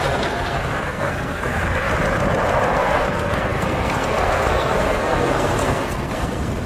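Airbus A350-900's Rolls-Royce Trent XWB turbofans at takeoff thrust as the jet lifts off and climbs out from a touch-and-go: a steady rushing jet noise that eases slightly near the end.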